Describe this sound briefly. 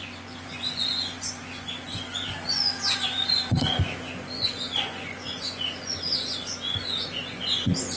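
Birds chirping in the background, many short high chirps one after another, over a steady low hum. There are two sharp clicks.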